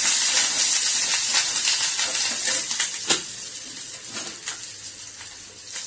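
Tempering of mustard seeds, cumin, garlic and curry leaves sizzling in hot oil in a steel kadai while a steel spoon stirs and scrapes the pan. The sizzle is strongest at first and eases off over the last few seconds, with a sharp spoon knock on the pan about midway.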